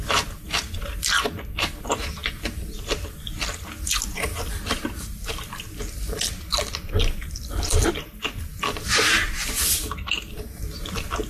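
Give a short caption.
Close-miked chewing of shrimp: wet mouth clicks and crunchy bites.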